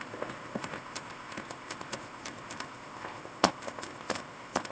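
Typing a password on a computer keyboard whose I key is faulty: a run of quick, light key clicks, with two harder strokes in the second half.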